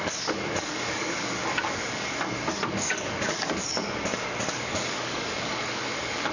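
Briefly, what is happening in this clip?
Automatic servo crimp press station with its part-transfer mechanism running.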